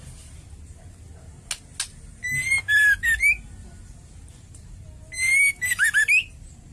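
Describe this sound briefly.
White-rumped shama singing.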